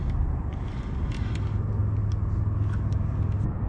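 Wind buffeting the microphone in a steady low rumble, with scattered faint clicks as a spinning reel is cranked to bring the line in.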